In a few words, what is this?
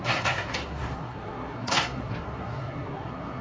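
padlock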